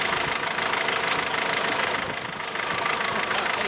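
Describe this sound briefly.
A tractor engine running steadily, with a fast, rough chugging.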